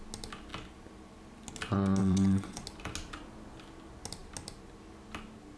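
Computer keyboard keys and mouse clicking in scattered taps while editing in Blender. About two seconds in, a short held vocal hum lasts a little over half a second and is the loudest sound.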